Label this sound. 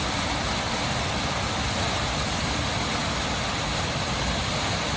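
waterfall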